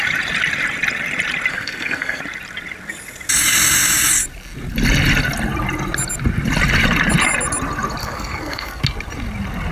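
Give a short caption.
Scuba regulator breathing heard underwater.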